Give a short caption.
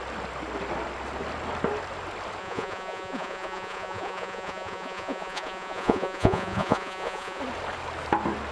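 Shallow river rushing steadily over rocks.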